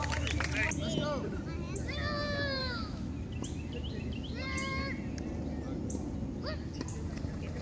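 Distant shouting voices of coaches and spectators across an open field, in short calls with gaps between them, with a few sharp clicks in the first second.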